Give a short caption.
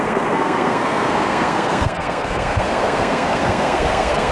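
Rushing mountain creek, whitewater tumbling over rocks in a steady, loud rush.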